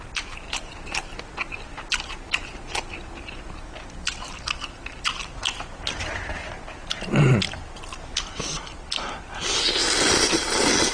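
Close-miked eating sounds from a man: chewing with many sharp mouth and chopstick clicks, a brief low vocal sound about two-thirds of the way in, then loud slurping of instant cup ramen noodles for about a second and a half near the end.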